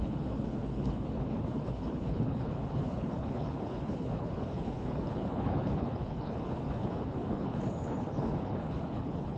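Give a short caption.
Steady wind rush and buffeting on the microphone of a camera riding on a moving bicycle, a continuous low rumble.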